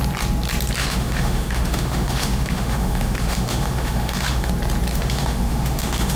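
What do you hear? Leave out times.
Crinkly yellow toy wrapper being crumpled and unfolded by hand: a run of small crackles throughout.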